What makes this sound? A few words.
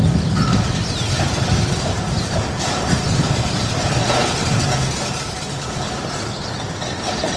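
rumble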